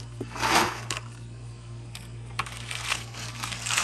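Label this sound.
ice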